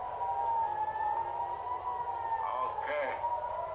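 Civil-defence air raid siren wailing in a steady tone that slowly rises and falls in pitch.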